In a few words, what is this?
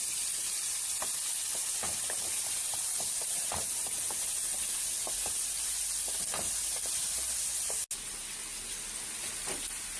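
frying food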